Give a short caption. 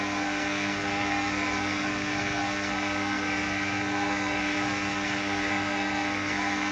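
1512F3 CNC vertical turning lathe running, a steady machine hum and whine of several held tones.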